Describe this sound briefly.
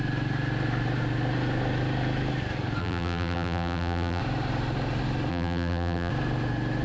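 Royal Enfield Meteor 350's single-cylinder engine and exhaust running steadily while riding, with small rises and falls in engine pitch as the throttle changes.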